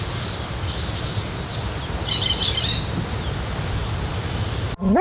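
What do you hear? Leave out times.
Birds chirping, a couple of short bursts of calls, over a steady rush of ocean surf.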